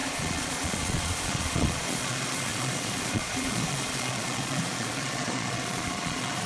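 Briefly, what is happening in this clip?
HCC 150A hydraulic metal-chip briquetting press running.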